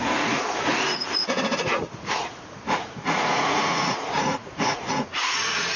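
Electric drill boring into a sheet-steel box, then an angle grinder's cutting disc slicing into the steel, heard in short snatches broken by several brief gaps.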